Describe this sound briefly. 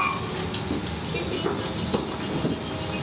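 Film soundtrack played through the room's speakers: a steady rumbling noise with a few short high tones scattered through it.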